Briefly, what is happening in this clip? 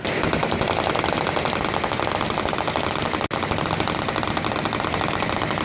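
Many machine guns firing at once in long, overlapping automatic bursts, a dense continuous rattle of fire.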